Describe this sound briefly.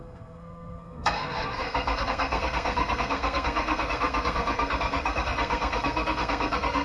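Freshly rebuilt 408 stroker small-block V8 cranking on the starter without firing.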